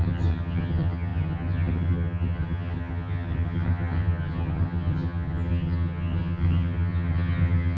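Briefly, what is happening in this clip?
Scattered faint bird chirps and calls over a low, uneven outdoor rumble that swells and dips.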